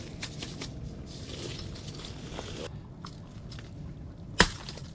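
Small wet rustling and clicking as a slimy whitefish is handled, with one sharp knock about four and a half seconds in.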